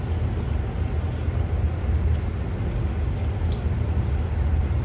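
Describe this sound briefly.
Chicken achari gravy sizzling and bubbling steadily in oil in a pot, over a constant low rumble.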